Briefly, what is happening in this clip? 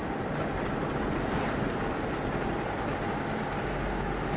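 A steady, continuous low mechanical rumble with a low hum, unchanging throughout, with faint steady high-pitched shrilling above it.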